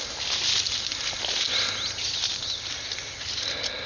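Summer brush ambience: rustling and a few sharp clicks of plants being brushed or stepped through, with a few short high chirps about halfway and a steady high insect trill returning near the end.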